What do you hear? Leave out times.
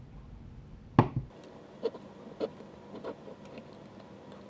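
A thin utensil knocking and clicking against the glass of a mason jar packed with peppers in brine as it is worked down between the layers to release trapped air bubbles.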